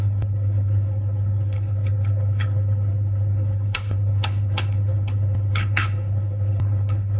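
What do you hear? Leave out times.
Chef's knife slicing a cucumber on a cutting board, with metal chopsticks laid alongside to stop the blade.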